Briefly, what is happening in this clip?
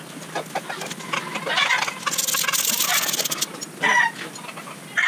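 Chickens clucking and calling in short bursts.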